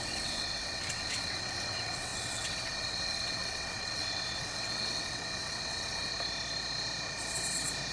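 Outdoor insect chorus: several steady high trills at different pitches, with a short, higher pulsing buzz about two seconds in and again near the end.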